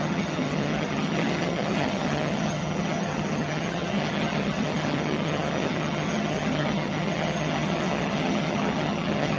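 Boeing Jetfoil 929 hydrofoil ferry's gas turbines and waterjet propulsion running steadily as it moves slowly with its hull in the water: a loud, even rushing noise with a steady low hum.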